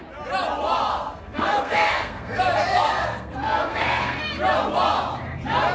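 Crowd of protesters chanting a short slogan in unison, many voices shouting together in a steady rhythm of about one call a second.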